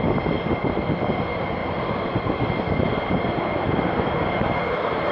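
F-35 fighter's single F135 turbofan engine running at taxi power: a steady high whine over an uneven rushing rumble.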